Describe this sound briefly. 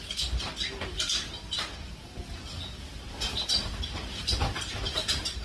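A broadsword spun in figure-eight patterns: a faint, irregular series of short clicks and light swishes from the sword and its handling.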